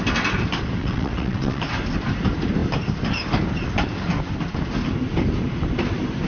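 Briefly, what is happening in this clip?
Steam-hauled train of wooden passenger coaches running, with a steady rumble and the clickety-clack of wheels over the rail joints, heard from on board.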